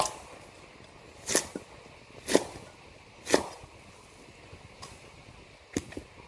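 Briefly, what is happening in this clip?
Kitchen knife cutting raw bamboo shoots on a cutting board.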